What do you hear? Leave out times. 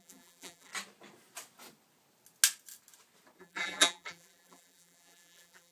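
Black & Decker 3.6 V cordless screwdriver's plastic housing creaking and cracking as a bench vise is tightened on it: a few sharp single cracks.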